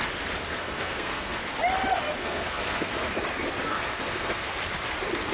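Fountain jet bubbling up and splashing steadily into its pool. About one and a half seconds in, a brief high call cuts across it.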